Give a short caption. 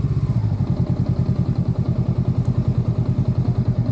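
Honda Rebel 500's parallel-twin engine idling with an even pulse.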